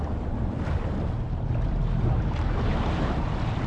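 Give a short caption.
World Cat 295CC power catamaran running across open water: steady rush of water past the hull and wind buffeting the microphone, over a low engine drone.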